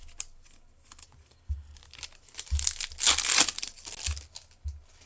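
Foil trading-card pack crinkling in the hands, then ripped open in one tear about three seconds in. A few dull knocks come from handling on the table.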